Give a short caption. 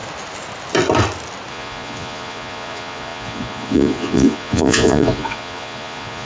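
Objects being handled, giving a few sharp clinks and knocks like glass or tableware.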